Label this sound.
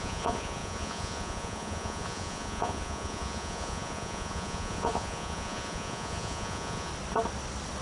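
walking stick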